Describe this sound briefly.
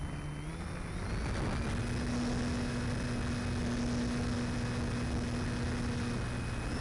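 Electric motor and propeller of a Multiplex FunCub RC plane heard from on board, running steadily.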